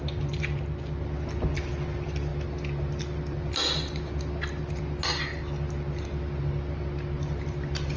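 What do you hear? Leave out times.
Scattered clinks and knocks of dishes and cutlery on a table, among them a ceramic plate and bowls, over a steady low hum.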